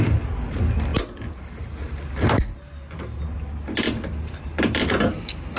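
Pliers gripping and snapping bits off the front of a plastic washing machine drain filter plug: sharp cracks of breaking plastic, the loudest about two and a half seconds in, with a cluster of smaller clicks near the end.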